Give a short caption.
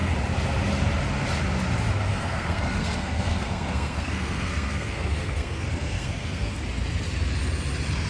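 Road traffic.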